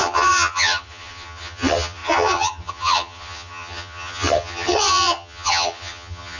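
A baby laughing in repeated high-pitched bouts, about five in all, each a quick string of gasping 'ha' sounds, with short breathy pauses between them.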